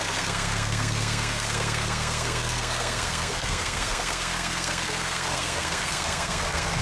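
Shallow stream running steadily over a stony bed.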